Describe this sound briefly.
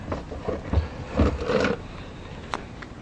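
Items being handled in an open refrigerator as a milk container is taken out: a few sharp clicks and knocks of bottles and containers, with softer bumping and rubbing in between.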